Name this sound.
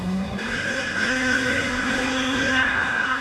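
snowmobile engine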